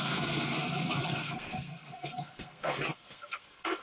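Food processor running, grinding oats into oat flour, its steady motor hum dying away about halfway through. A few short clicks and knocks follow near the end.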